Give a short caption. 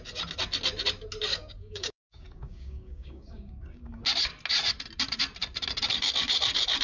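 Small hand hacksaw sawing back and forth through a bicycle frame tube.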